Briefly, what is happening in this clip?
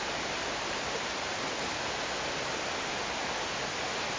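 Steady, even rushing hiss with no distinct events, the kind made by running water or broad background noise.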